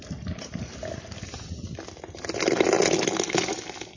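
Tea poured from a copper kettle in a thin stream into a tall travel mug, the liquid splashing into the cup. It grows louder about two and a half seconds in as the mug fills, and stops near the end.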